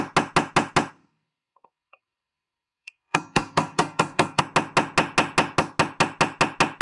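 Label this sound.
hammer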